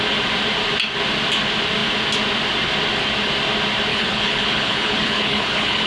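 Steady background hiss, with one sharp metallic click about half a second in and two faint ticks after it, as a magnetic welding holder and a length of steel square tube are set in place against the frame.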